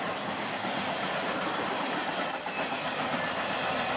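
CSX freight train's cars rolling past, a loud, steady rush of steel wheels on the rails.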